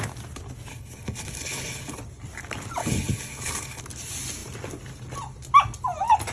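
A Shiba Inu whining and yelping in loud, wavering high-pitched cries from about five and a half seconds in, after a stretch of quiet rustling from the suitcase being packed. The owners take the cries for distress at the packing, which they think she links to flying.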